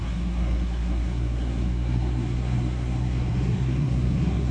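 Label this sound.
outboard motor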